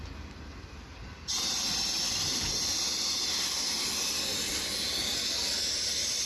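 Steam locomotive letting off steam: a loud hiss starts suddenly about a second in, holds steady for several seconds, and fades near the end.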